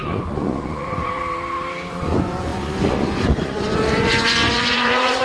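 Ferrari F430's V8 engine running hard as the car passes close by. Its pitch climbs steadily under acceleration, then drops with a gear change near the end.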